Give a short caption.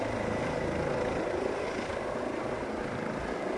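Rescue helicopter hovering low overhead: a steady turbine whine over the continuous beat and rush of the rotor.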